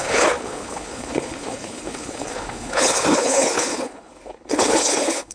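A person eating hot fish cake off a skewer, with several breathy bursts of about a second each, typical of blowing on and slurping steaming food, and faint ticks between them.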